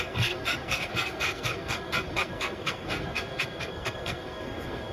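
Nearly dry cotton bud scrubbed in small circles over the plastic side skirt of a 1/35 scale tank model, blending weathering pigment: faint, quick rubbing strokes, about five a second, that die away near the end.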